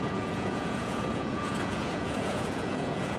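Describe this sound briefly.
Empty Norfolk Southern coal hopper cars rolling past at close range: a loud, steady rumble and clatter of steel wheels on the rails.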